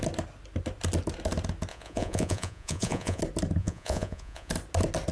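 Typing on a computer keyboard: quick, irregular key clicks, pausing briefly about four seconds in, as a sentence is typed into a document.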